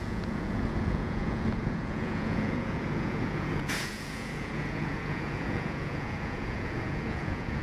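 Kawasaki C151 electric metro train running into a station, a steady, loud rumble of wheels and motors on the track. About four seconds in, as the cab passes close, there is a short sharp hiss.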